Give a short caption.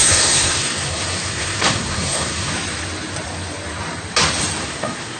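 Butter melting in an aluminium wok over a gas flame, a steady soft sizzling hiss.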